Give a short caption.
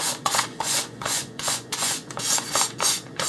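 Knife blade stroked back and forth across folded newspaper, stropping the freshly sharpened edge.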